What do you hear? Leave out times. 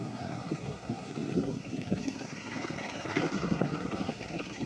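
Class M4 diesel locomotive engine running in the distance as it approaches with a ballast train, with wind buffeting the microphone.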